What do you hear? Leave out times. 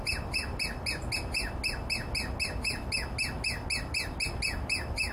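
Douglas squirrel giving its alarm call.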